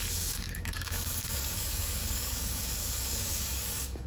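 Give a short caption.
Spray paint hissing in long steady bursts onto an onigawara roof tile as it is re-coated.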